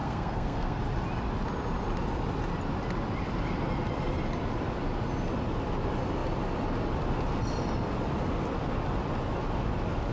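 Steady outdoor city-street ambience: a low, even rumble of traffic, with a few faint high chirps now and then.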